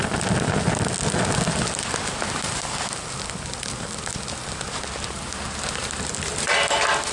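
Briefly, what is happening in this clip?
Twig and birch-bark kindling burning in a steel fire pit, crackling with sharp pops scattered throughout as the fire catches.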